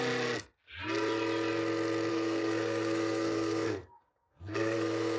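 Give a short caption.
Small DC motors spinning plastic propellers on homemade styrofoam RC boats: a loud, steady whine switched on and off by remote.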